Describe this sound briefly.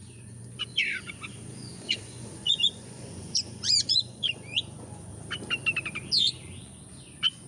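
Oriental magpie-robin singing: a varied run of short, sharp whistles, chirps and quick sweeping notes, delivered in bursts with brief pauses between phrases.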